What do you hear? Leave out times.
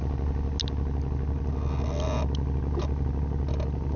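Small fishing boat's engine running steadily.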